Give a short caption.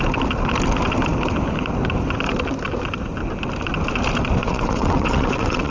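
Canyon Strive enduro mountain bike rolling fast down a gravel trail: steady rumble of the tyres over loose stones.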